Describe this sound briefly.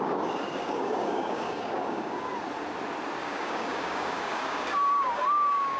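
Steady rushing hiss of the Dubai Fountain's high water jets shooting up and falling as spray.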